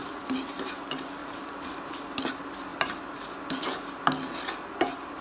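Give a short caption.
Chopped onions, potatoes and peas frying in oil in a non-stick pan, sizzling steadily, while a spatula stirs them with irregular light knocks and scrapes against the pan.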